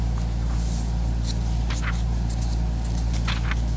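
Soft rustles of thin Bible paper as the concordance pages are turned, a few brief times, over a steady low hum that is the loudest sound.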